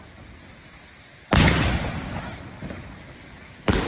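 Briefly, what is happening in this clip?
Fireworks display.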